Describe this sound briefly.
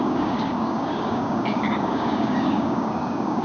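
Shallow stream water running with a steady rushing noise, while birds give short calls over it again and again throughout.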